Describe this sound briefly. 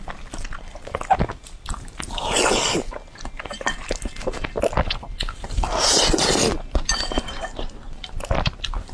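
A person eating close to the microphone: wet chewing with many small clicks and smacks, broken by four long slurps of noodles spread through.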